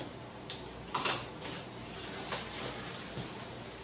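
Hollow aluminum window spacer bars, filled with desiccant, sliding and scraping on a wooden bench and clicking as a spacer frame is fitted together at its corners: a few short scrapes and knocks, the loudest about a second in.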